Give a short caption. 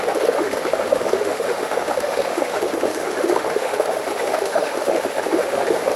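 Steady running, pouring water, an even, unbroken wash of sound.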